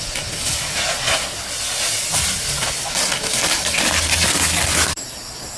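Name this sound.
plastic sack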